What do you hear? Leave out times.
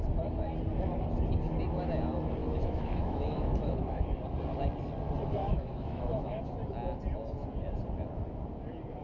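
Wind buffeting the camera's microphone, a loud steady rumble with the high end muffled, and indistinct voices under it.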